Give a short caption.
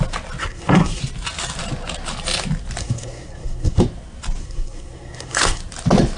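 Foil wrapper of a trading-card pack being torn open and crinkled by gloved hands: a series of faint separate crackles and rustles.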